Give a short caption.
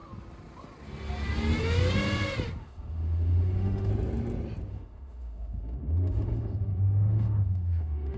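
Car engine revved up and down repeatedly while the car sits stuck in mud.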